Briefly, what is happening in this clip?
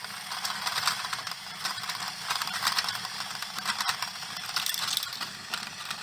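Toy coal hopper's plastic hand crank and screw conveyor clicking and rattling as it turns, with small plastic balls tumbling and clattering up through the mechanism and into the chute.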